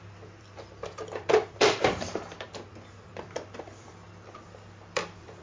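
Sharp plastic clicks and knocks from a plastic vegetable dicer being handled, its orange lid and insert pulled and tapped against the container, with a cluster of knocks about two seconds in.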